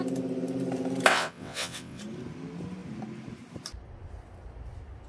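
A steady low hum cuts off about a second in. It is followed by a few scattered clicks and knocks of small metal and plastic parts being handled as a resistor board is lifted out of an X-ray tube housing.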